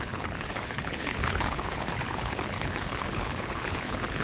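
Steady rain falling on a wet paved street, an even hiss without a break.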